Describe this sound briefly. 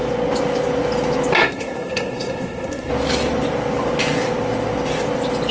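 Scattered sharp clicks and wet taps from filleting a conger eel by hand: knife, wet fingers and slippery fish against a wooden cutting board.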